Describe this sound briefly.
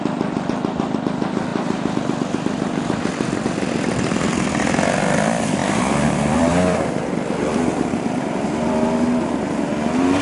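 50cc two-stroke gas engine and propeller of a model Yak 54 aerobatic plane in flight.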